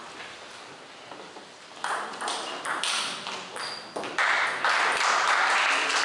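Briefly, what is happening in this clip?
A table tennis rally.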